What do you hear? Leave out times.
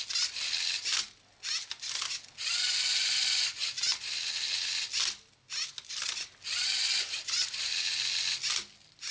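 LEGO Mindstorms Rubik's-cube-solving robot at work.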